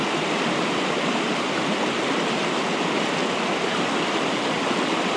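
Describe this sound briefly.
Fast-flowing mountain river rushing over rocks: a steady, even rush of water that does not change.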